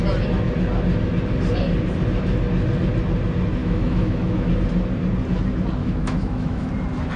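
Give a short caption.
A steady low mechanical drone with several fixed pitches, running unchanged, under scattered brief voices of people talking.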